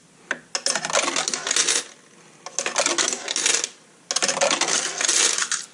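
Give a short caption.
Coins dropped one after another into the CrowBox's coin slots, clinking and rattling down the ramp liners into the machine and striking the coin sensor on the way, in several runs with short pauses between. The coins feed through smoothly without jamming.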